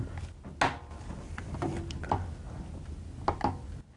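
Hands working a Frigidaire washer's inner bellow spring into the groove of the rubber door bellow: about five scattered sharp clicks and taps from the metal spring and clamps, the loudest near the end.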